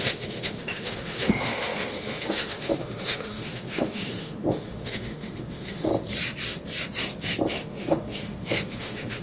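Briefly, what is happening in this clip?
A wad of paper towel rubbing over the metal of a Suffolk small engine, wiping cleaning agent off a test patch: faint, irregular short wiping strokes, one after another.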